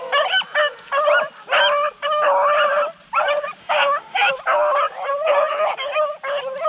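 Beagle barking close by: a rapid, unbroken run of high, yelping barks, about two a second.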